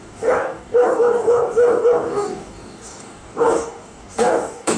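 A dog barking repeatedly in short, pitched bursts.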